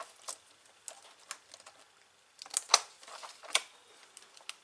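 Plastic clicks and snaps from a Dell Inspiron N5010 laptop keyboard as it is pried up and its locking tabs let go: a scatter of light clicks, with a few louder snaps a little under three seconds in and again nearly a second later.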